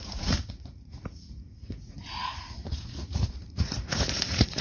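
White plastic shipping mailer crinkling and rustling as it is handled and pulled open, in scattered crackles that become dense and steady near the end.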